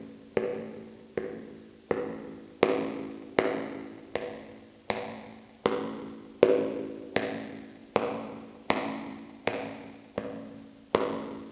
Differdange, Luxembourg - Underground mine techno
In an underground mine, I heard a strange sound of me walking. I stoped and tried again and again. In a very specific place, if I beat the ground with my boot, there's a strange like-a-tube reverb. It's because of the tunnel form. My friends were 2 meters beside and heard nothing. When they went to the place and beaten the ground their turn, it was working. Only the person beating can hear it and 10 centimeters further, there's nothing.
Recorded binaural with Lu-hd mics and strictly unedited.